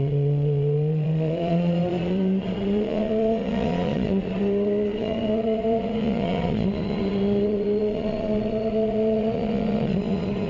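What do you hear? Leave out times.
Renault Clio Cup race car's four-cylinder engine heard from inside the cabin.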